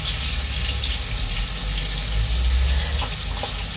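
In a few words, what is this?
frying food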